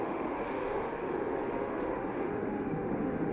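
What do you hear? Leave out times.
Japan Airlines Boeing 777-200's twin jet engines at takeoff thrust: a steady, loud roar through the takeoff roll, lift-off and climb-out.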